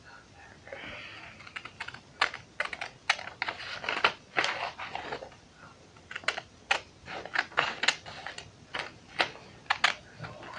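Scissors snipping through a sheet of lined notebook paper: a run of short, irregular snips, with a brief pause a little past halfway.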